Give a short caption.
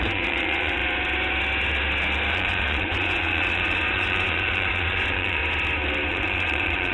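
Formula Indy race car engine running hard at a nearly steady pitch as the car goes down a straight, heard from an on-board camera, with a heavy low rumble of wind and road under it.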